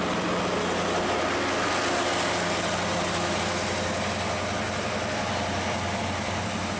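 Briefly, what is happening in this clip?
Diesel engine of a GWR Class 43 HST power car running with a steady drone as the train moves along the platform, with wheel and rail noise.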